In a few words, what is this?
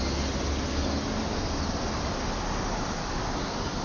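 ambient noise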